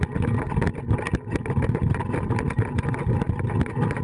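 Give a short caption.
Continuous loud rumble picked up by a camera fixed to a flying fox harness frame during the ride.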